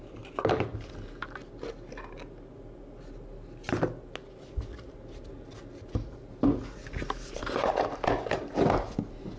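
Hands handling a cardboard trading-card box and a stack of cards: light scrapes and clicks, with a few louder knocks, then a cluster of sharper taps and knocks in the last few seconds as the stack is handled and set down on the box.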